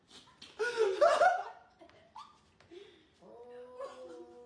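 A person laughs loudly about a second in. Near the end comes a long, steady meowing call, part of a back-and-forth of meows between a cat and its owner.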